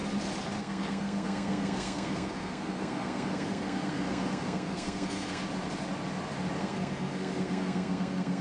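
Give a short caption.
Inside a MAN 11.220 midi bus under way: the diesel engine and ZF automatic gearbox, nearly covered by the very loud air-conditioning blowing.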